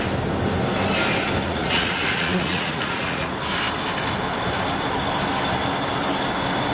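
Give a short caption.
Small diesel shunting locomotive running steadily as it hauls a rake of freight wagons through a rail yard, with rail clatter and a few brief wheel squeals.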